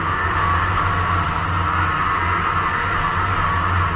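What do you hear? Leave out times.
Snowmobile engine running steadily at speed through deep powder, heard from on board the sled. Its drone holds constant.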